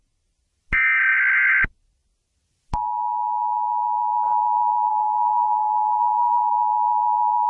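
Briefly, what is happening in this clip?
Emergency Alert System alert tones.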